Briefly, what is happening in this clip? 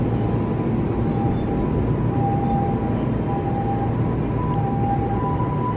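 Electric commuter trains at a station platform: a steady running rumble with a pulsing motor hum for most of the time.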